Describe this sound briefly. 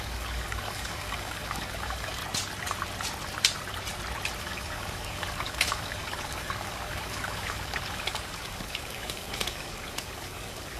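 Steady trickle of running water, with scattered light clicks and clacks of thin bamboo strips being handled and laid down.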